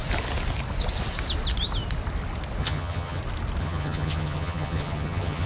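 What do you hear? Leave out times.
Outdoor nature ambience.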